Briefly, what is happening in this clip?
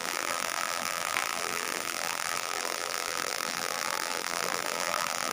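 Steady rush of water falling in thin streams down an artificial rock-wall waterfall.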